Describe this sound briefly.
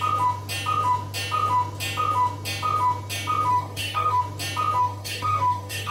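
Cuckoo clock calling the hour.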